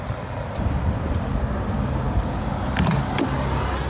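A motorhome's habitation door being handled as someone goes in: a sharp latch click about three seconds in, then a lighter knock, over a low rumble.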